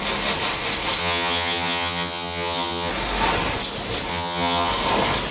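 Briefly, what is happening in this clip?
Compressed-air blow gun hissing steadily as it blows on a hot cast-steel towing jaw, cooling it after flame straightening.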